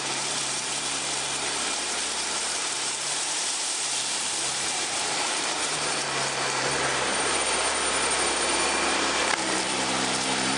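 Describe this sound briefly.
Dyson Ball Animal 2 upright vacuum cleaner running steadily, its cleaner head pushed across carpet strewn with uncooked rice. The low motor hum shifts in pitch several times under an even rush of suction air.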